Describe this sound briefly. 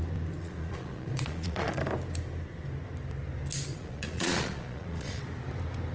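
Steady low hum with scattered sharp clicks and taps of small objects being handled on a workbench.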